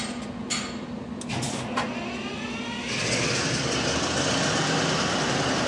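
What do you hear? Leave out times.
Cold start of the Caterpillar diesel engine in a ZCU20 diesel-electric locomotive.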